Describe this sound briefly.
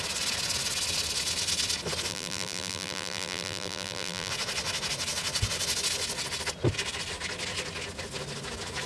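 Hand sanding with 1000-grit sandpaper over feather-fill primer on a 1953 Ford F100's steel cab: a steady rasping rub in long stretches with short pauses between strokes.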